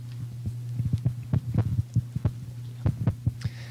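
Steady low electrical hum from the sound system, with a run of irregular soft thumps and knocks from a handheld microphone being handled. The thumps begin about half a second in and stop shortly before the end.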